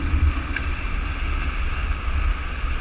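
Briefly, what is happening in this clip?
Steady rush of river water running through small rapids over rocks, under an uneven low rumble of wind buffeting the camera microphone.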